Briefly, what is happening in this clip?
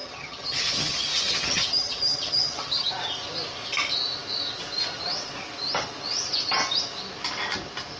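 Arc welding.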